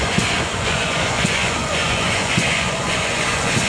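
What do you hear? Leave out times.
GWR 4575 class 'small prairie' 2-6-2 tank locomotive No. 5542 running slowly past along a station platform.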